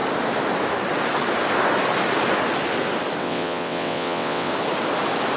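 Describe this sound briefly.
Gulf of Mexico surf breaking on the beach.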